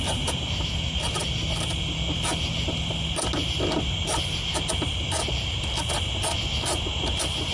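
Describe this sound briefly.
Hand ratchet clicking in short irregular runs as it works a Mazda Miata seat-rail bolt.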